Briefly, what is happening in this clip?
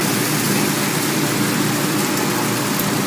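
Beaten eggs sizzling as they are poured in a stream onto a hot flat-top griddle: a steady hiss, with a steady low hum underneath.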